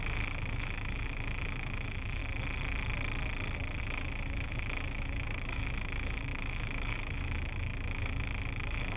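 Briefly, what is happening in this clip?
Steady in-cabin noise of a car idling in traffic, picked up by a dashcam: a low rumble under a steady high-pitched hum.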